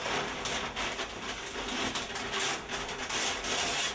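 Newspaper rustling and crinkling as the pages are handled and crumpled, with louder crackles about two and a half seconds in and again near the end.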